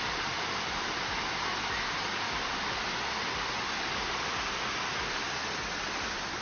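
Small rock-ledge waterfall pouring into a pool: a steady rush of falling water, easing slightly near the end.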